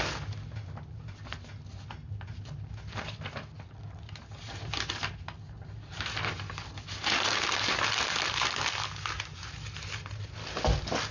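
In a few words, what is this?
crumpling trash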